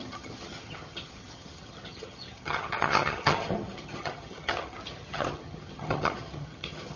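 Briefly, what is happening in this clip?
Corrugated sheet-metal shed door knocking and rattling as it is handled and pulled shut.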